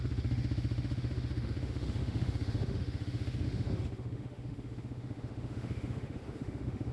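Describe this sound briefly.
ATV engine running steadily as the quad is ridden along a trail.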